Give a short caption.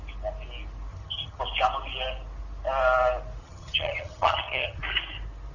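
Speech only: a person talking over a telephone line, the voice thin and cut off above the midrange.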